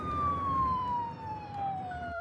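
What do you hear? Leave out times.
Ambulance siren wailing in long, slow rise-and-fall sweeps over a vehicle rumble.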